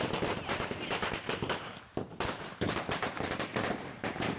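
A long string of firecrackers going off in a rapid, continuous crackle of sharp bangs, with a brief let-up about two seconds in.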